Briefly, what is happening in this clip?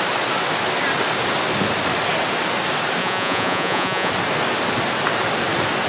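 Steady, even background hiss with no distinct sound standing out.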